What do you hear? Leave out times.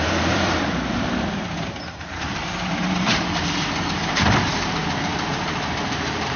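Automated garbage truck approaching with a steady whine that grows louder. After a sudden change it is running close by while its hydraulic arm lifts a cart.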